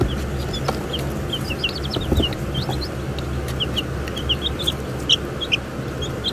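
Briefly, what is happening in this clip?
Two-week-old Cochin and Ameraucana chicks peeping: many short, high chirps in a constant scattered chatter over a steady low hum.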